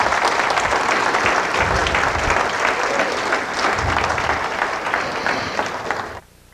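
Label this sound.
applause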